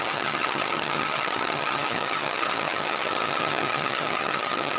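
River in peak flood: the steady, even rush of fast-flowing floodwater.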